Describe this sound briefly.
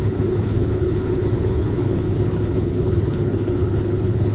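Airliner in descent with its landing gear extended: a loud, steady drone of engines and rushing air, with an even low hum and no change in pitch.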